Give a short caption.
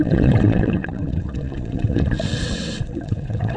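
A scuba diver breathing through a regulator, heard underwater. Each breath in is a short high hiss, and each breath out is a longer surge of bubbling, several breaths apart.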